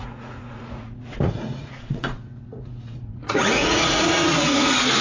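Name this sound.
circular saw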